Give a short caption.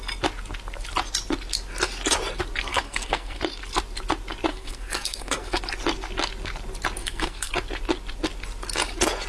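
A person eating seafood close to the microphone: continual biting and chewing with many small crunchy, wet clicks, over a low steady hum.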